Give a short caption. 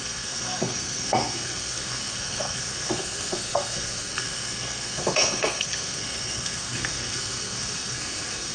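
Wooden spoon knocking and scraping against a nonstick frying pan as cubes of pork belly are stirred and turned, with a glass pan lid clinking.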